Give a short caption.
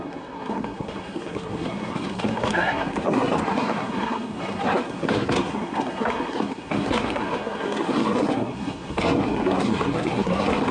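Mountain bike ridden on a dirt forest trail: tyres rolling and rumbling over the ground, with frequent knocks and rattles from the chain and frame.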